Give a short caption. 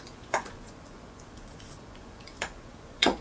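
A fork and metal chopsticks clicking and scraping on plastic plates, with scattered light clacks and a few louder ones, and children chewing.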